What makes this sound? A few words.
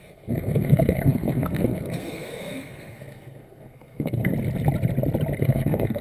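scuba regulator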